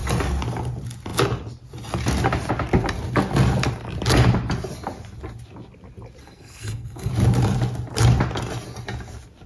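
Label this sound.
bread cutter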